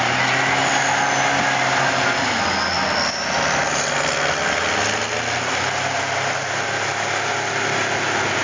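Twin-engine Fordson Doe tractor's diesel engines running hard under full load while pulling a weight-transfer sled. The engine note sags about two and a half seconds in and then picks up again, and a high whine climbs in pitch through the second half.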